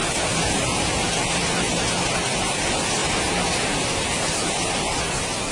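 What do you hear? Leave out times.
Strong storm wind rushing steadily, a constant even noise, from the thunderstorm that is producing a tornado funnel.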